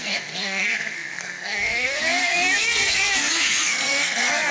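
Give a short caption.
Traxxas and HPI Savage nitro RC monster trucks' small two-stroke glow engines revving up and down, their high-pitched whine rising and falling as the trucks accelerate and back off. More than one engine is running at once.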